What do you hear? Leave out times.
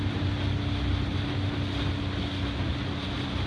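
A boat's engine running at a steady speed with a low, pulsing hum, under water washing and wind buffeting the microphone.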